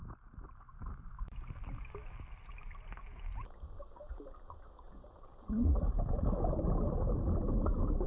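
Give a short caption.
Scuba diver's regulator breathing underwater.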